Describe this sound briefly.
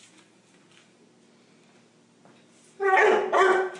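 Young dog barking at a lemon on the floor.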